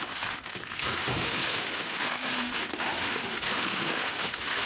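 Aluminium foil crinkling and crackling as hands fold and scrunch it into a wrapped packet, in an irregular run of crackles.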